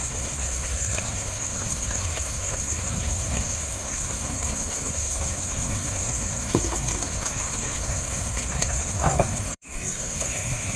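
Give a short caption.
Night insects chirring steadily in a high pitch.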